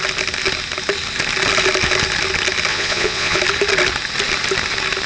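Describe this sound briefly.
Fire hose water spraying in a loud, steady rush, with spray splashing close around, over a steady mechanical drone typical of the fire engine's pump running.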